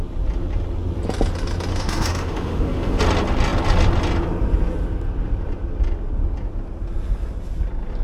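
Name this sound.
chairlift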